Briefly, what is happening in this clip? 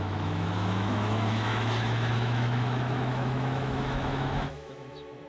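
BMW M3 Touring's twin-turbo inline-six accelerating hard.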